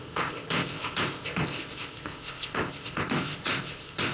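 Chalk writing on a chalkboard: a quick, uneven run of sharp taps and short scratches, about three a second.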